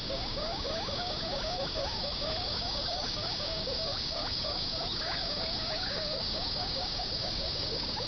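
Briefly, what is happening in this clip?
Baby guinea pig chewing carrot.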